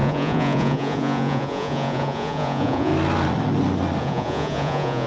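Car and truck engines running and revving, with traffic passing.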